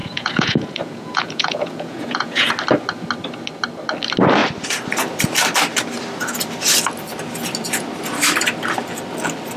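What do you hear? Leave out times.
Rattan basket reed being pushed and pulled under the woven weavers: irregular crackles, clicks and rubbing as the reed end is threaded down through the weave.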